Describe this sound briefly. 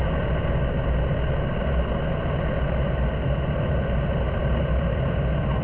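Single-engine light aircraft's piston engine and propeller running steadily, with wind noise over the airframe, on final approach and landing.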